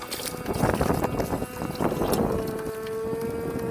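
Splashes and knocks from people wading in shallow lake water beside a floatplane's floats and handling a mooring rope, with wind on the microphone. About halfway through, a steady humming tone with a clear pitch comes in and holds.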